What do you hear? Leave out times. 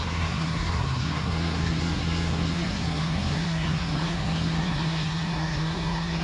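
Vehicle engine running steadily, a loud, constant low drone that holds its pitch.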